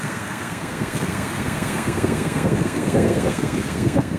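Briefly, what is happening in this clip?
Ocean surf breaking and washing up the beach, a steady rush.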